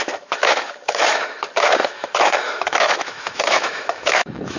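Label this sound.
footsteps in snow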